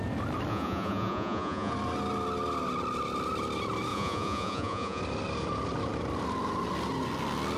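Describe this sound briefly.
Motorcycle burnout: an engine revving hard while a spinning rear tyre screeches on the asphalt.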